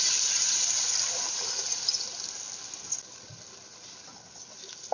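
About two cups of water poured into an enamelled cast-iron pot of browned pork loin: a steady rushing that fades away after about three seconds as the pour ends. A single light knock comes near the end.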